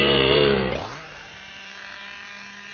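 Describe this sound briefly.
Traxxas Nitro Rustler RC truck's Pro.15 two-stroke nitro engine running.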